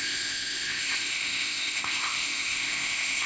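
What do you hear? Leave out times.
Small electric motors of a toy RC helicopter spinning its coaxial rotors at speed, a steady high whir, held in the hand.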